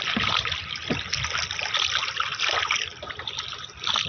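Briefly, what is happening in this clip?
Paddle strokes of a small outrigger canoe: a hand paddle dipping and pulling through calm water, with irregular splashes and drips over a steady wash of moving water.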